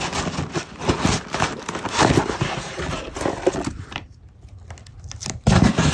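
Cardboard box flaps and paper packing rustling and crinkling as a parcel is unpacked by hand. The handling stops for a moment about two-thirds of the way through, then starts again with louder crinkling near the end.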